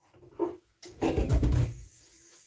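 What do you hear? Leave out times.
A few light clicks and knocks of kitchenware being handled.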